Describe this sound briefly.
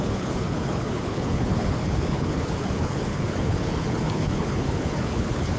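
Steady outdoor ambient noise: an even low rumble with no distinct events.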